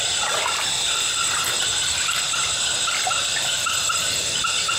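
Night chorus of insects and frogs: steady high-pitched insect trilling, with short chirps repeating about two or three times a second. A single sharp click comes near the end.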